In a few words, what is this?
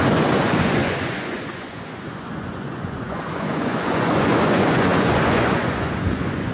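ocean waves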